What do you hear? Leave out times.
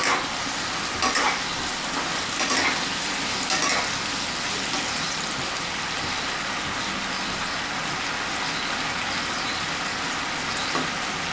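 Milk gravy boiling in a pan with a steady bubbling hiss.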